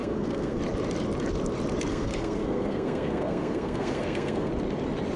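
Steady wind noise on the microphone, an even rushing that stays level throughout, on open water.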